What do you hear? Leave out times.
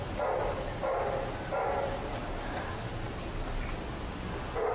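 Chow chow puppy chewing a treat: short chewing sounds, mostly in pairs.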